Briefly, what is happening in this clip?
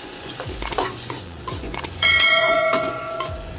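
A steel spoon stirring and scraping spiced capsicum and onion around a stainless steel pan, with repeated scrapes and knocks over sizzling.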